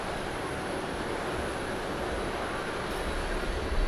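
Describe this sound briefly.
Airbus A350-900 jet airliner landing: a steady engine whine over a dense rush of jet noise as it touches down.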